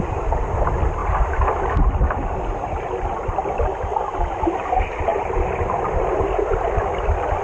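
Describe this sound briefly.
Muffled underwater water noise picked up through an action camera's waterproof housing.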